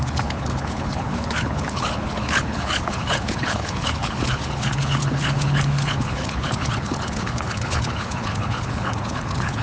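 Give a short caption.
A leashed dog walking on a concrete sidewalk, its claws clicking on the pavement among a person's footsteps, many small irregular ticks over a steady low rumble.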